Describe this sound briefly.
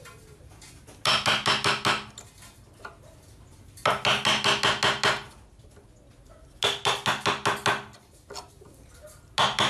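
Wood chisel driven by rapid light hammer taps, chopping out half-blind dovetail sockets in a board.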